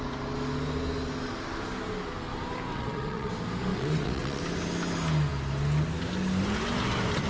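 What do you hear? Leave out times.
VW Touareg's 5.0 V10 TDI diesel engine working under load as the SUV crawls through brush and climbs a steep muddy bank.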